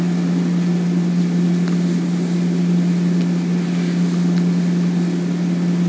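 Steady low hum of room or recording-equipment noise, holding one even tone throughout, with a couple of faint ticks about two and three and a half seconds in.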